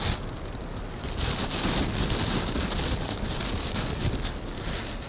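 Thin plastic bag crinkling and rustling as it is handled, with many small sharp crackles.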